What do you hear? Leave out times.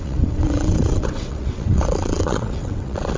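Long-haired ginger cat purring steadily, right up against the microphone.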